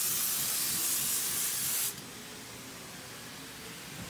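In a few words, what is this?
spray gun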